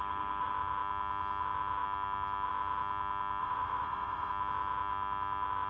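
Steady hum and hiss of an air traffic control radio feed between transmissions, with a slight pulsing about once a second.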